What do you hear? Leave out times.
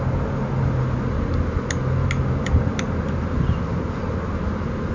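Pressure flaking a stone biface held on a leather pad.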